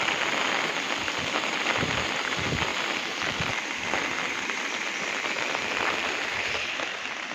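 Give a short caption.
Muddy floodwater rushing across a road and spilling over its edge: a steady, even rushing and splashing.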